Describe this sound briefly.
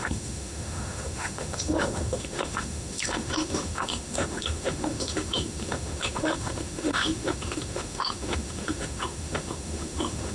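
Close-miked chewing of a mouthful of sauced Zikoba chicken.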